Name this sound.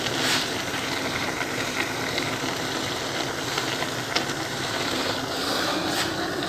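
cooking pot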